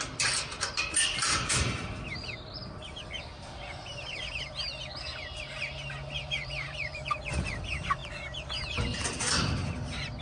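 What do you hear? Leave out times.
Backyard hens clucking softly in a run of short, quick calls that rise and fall in pitch.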